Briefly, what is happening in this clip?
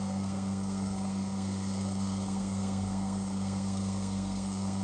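An electric motor running with a steady low hum, under the hiss of water spraying from a hose.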